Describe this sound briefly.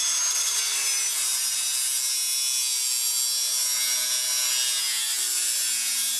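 Die grinder with a cutting wheel running at a high steady whine as it cuts the metal edge of a front fender, throwing sparks.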